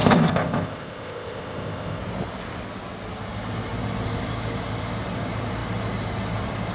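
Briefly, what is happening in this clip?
2018 JCB JS131LC tracked excavator's diesel engine running under load as its hydraulics work the boom, arm and bucket, with a steady whine.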